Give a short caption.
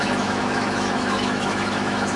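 Aquarium pump running: a steady electric hum with water trickling and faint scattered ticks.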